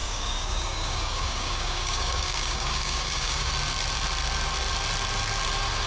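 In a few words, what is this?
rotary tool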